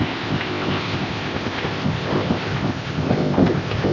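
Steady hiss with a faint low hum: the background noise of an old film soundtrack, with no distinct event standing out.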